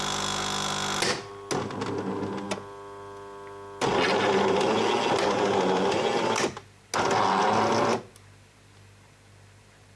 coffee machine at AEG, Muggenhof/Nuremberg
coffee machine at AEG